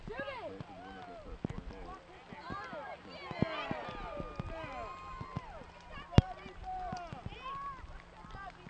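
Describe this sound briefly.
Voices calling and shouting across a soccer field.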